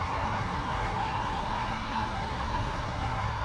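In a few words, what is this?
steam whistle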